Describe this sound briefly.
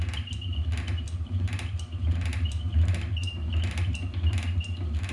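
Wooden treadle spinning wheel turning.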